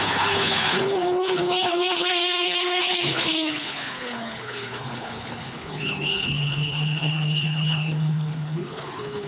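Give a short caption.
Pagani V12 supercar engines pulling away, pitch falling as a car leaves.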